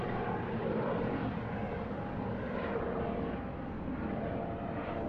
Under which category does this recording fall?
Sound effects > Vehicles